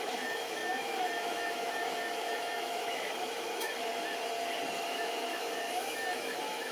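FDM 3D printer at work: its stepper motors whine in steady tones that glide up and down and break off as the print head traces circular perimeters, over a steady hiss. One sharp click about three and a half seconds in.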